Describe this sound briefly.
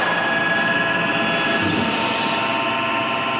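MR-1 gantry CNC mill's spindle running at 8000 RPM with a 1/4-inch 90-degree chamfer mill, a steady whine of several tones over the hiss of coolant spray, as the tool makes a light finishing chamfer pass on an aluminium part.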